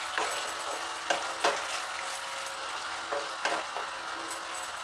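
Chicken pieces sizzling in oil in a pan while a spatula stirs them: a steady frying hiss with several short scrapes and knocks of the spatula against the pan. The water has cooked off and the oil has separated, so the masala is in its dry-frying (bhuna) stage.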